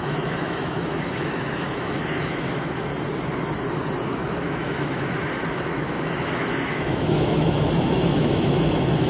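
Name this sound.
aircraft engine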